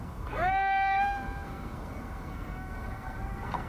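Small electric motor and propeller of a supercapacitor-powered foam toy glider spinning up with a quickly rising whine, loud for about half a second, then a fainter steady whine as the plane is launched and flies off, ending with a short click near the end.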